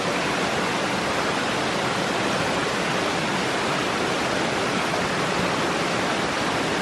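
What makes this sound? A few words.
stream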